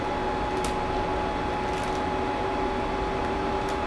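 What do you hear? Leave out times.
Creality CR-10S Pro 3D printer running powered up: a steady mechanical hum with a faint steady whine, and a few faint ticks as filament is handled at the extruder.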